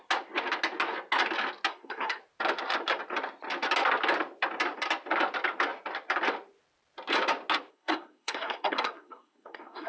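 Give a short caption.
Handling noise close to the microphone: rapid clicking, rattling and rubbing in long bursts.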